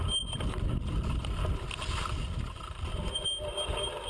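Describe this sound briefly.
Mountain bike rattling and knocking as it rides fast down a bumpy forest trail, tyres crunching over dry leaves, with heavy wind rumble on the camera microphone. A thin high whine comes and goes.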